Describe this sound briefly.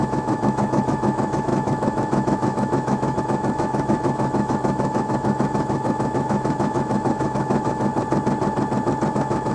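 Brother M280D embroidery machine stitching out a design: a rapid, even run of needle strokes and a steady mechanical hum as the embroidery unit moves the hoop under the needle.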